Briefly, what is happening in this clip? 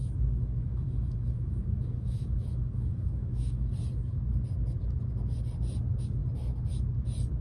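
Graphite pencil scratching across a large sheet of drawing paper in short, irregular strokes.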